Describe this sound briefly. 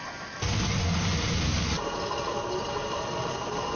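Marlin fish pieces with garlic sizzling as they fry in a nonstick pan: a steady sizzle.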